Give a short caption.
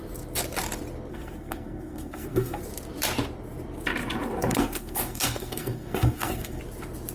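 Handling noise from a doll being worked free of its cardboard box and paper packing: scattered clicks and taps with short bursts of paper rustling and crinkling, a few sharper clicks standing out.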